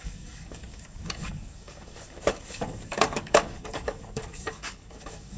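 Scattered light clicks and knocks of a screwdriver and plastic headlight fairing being handled while a screw is driven in. Most of the sharp ticks fall in the middle, with one more near the end.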